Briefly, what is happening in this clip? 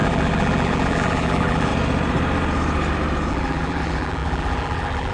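Engine of a Wood-Mizer LT35 sawmill running steadily, growing slowly quieter.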